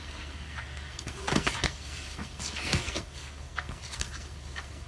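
Rustling of a large paper lyric insert as it is handled and turned over, with the strongest rustles about one and a half seconds in and again around three seconds, over a low steady hum.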